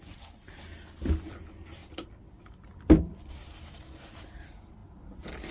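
Small boxed nail supplies being handled on a desk: a few light knocks, with a louder one about three seconds in, and a short rustle of packaging near the end.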